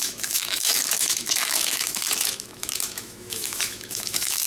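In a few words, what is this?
card pack wrapper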